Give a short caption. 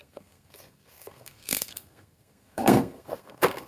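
Unboxing a small cardboard microphone box: light scrapes and clicks as the box is cut open with a hand tool.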